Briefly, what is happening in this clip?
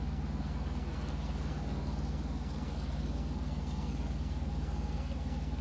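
Ohlson 8:8 sailing yacht's engine running at a constant speed while the boat motors along, an even, unchanging drone.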